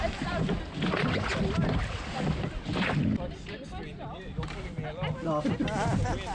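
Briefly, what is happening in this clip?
Wind rumbling on the microphone of a small sailing dinghy in light air, with water sounds against the hull and short knocks and rustles.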